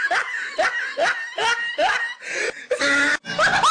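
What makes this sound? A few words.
laughter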